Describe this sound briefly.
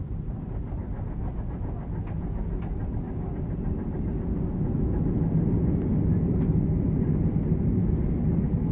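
Cabin noise over the wing of an Ilyushin Il-96-300 on its landing roll: a steady rumble of the airframe rolling down the runway.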